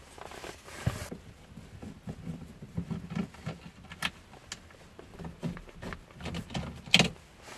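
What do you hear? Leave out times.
Factory car radio being worked loose and slid out of its dashboard slot with radio release keys: scattered small clicks, rattles and scrapes of metal on plastic.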